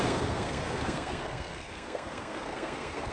Soundscapes > Nature
Ocean Waves Crashing Again Rocks
This recording is waves crashing against rocks. There is a little wind noise but can be clipped to remove
coast, ocean, ocean-noise, seaside, surf, waves, waves-breaking, waves-crashing-against-rocks